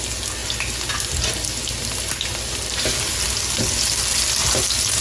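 Sliced onions sizzling and crackling in hot oil in a frying pan as they start to sauté. A spatula stirs them around the pan in the second half, where the sizzling grows a little louder.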